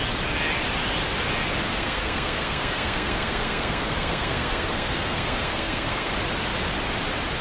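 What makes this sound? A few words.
television static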